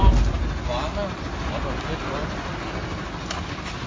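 Brief bits of speech, with a strong low rumble under the first half-second, then a steady hiss of background noise.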